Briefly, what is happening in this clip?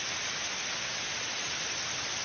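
Torrential rain and floodwater pouring down in a steady, unbroken hiss.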